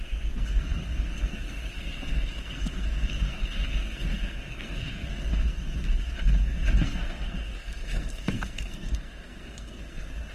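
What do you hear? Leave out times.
Wind rumbling on a helmet-mounted GoPro while riding a mountain bike.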